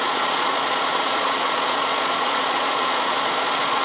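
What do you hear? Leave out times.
Handheld hot air gun blowing steadily: a constant rush of air with a steady low hum underneath.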